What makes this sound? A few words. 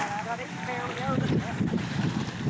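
wind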